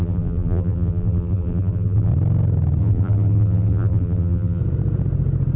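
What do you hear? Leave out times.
Yamaha MT-07's 689 cc parallel-twin engine running as the bike rolls slowly through traffic on light throttle, a steady deep exhaust note whose pitch shifts slightly a few times with small throttle changes.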